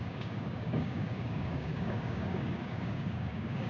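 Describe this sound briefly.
Steady rush of wind and water aboard a sailing catamaran going to windward in about 20 knots of wind. The low rumble is hull and waves, with wind hiss over it.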